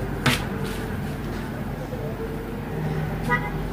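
A clear plastic ruler handled and laid down on pattern paper, with one sharp tap about half a second in and a few faint ticks. Near the end comes a brief toot, like a distant car horn, over a low steady background hum.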